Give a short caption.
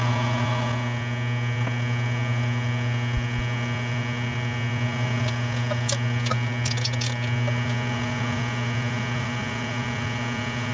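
Benchtop milling machine running while it drills through a steel plate, a steady motor hum with a layered tone.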